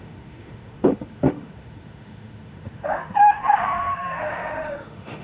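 A rooster crows once, a call of about two seconds that sags slightly in pitch at the end. Before it come two short knocks of cardboard being handled.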